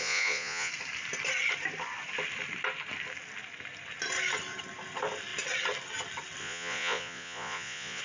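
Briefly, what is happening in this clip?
Spice-coated hard-boiled eggs sizzling as they fry in a little oil in a steel kadai. A metal spatula scrapes and clinks against the pan again and again as the eggs are turned.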